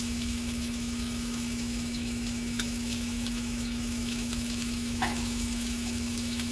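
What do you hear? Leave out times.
Sausage patties sizzling on a Blackstone flat-top griddle: a steady frying hiss with a couple of faint pops, over a steady low hum.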